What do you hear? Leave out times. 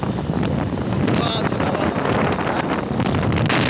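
Wind buffeting the microphone on a moving motorcycle, over engine and road noise.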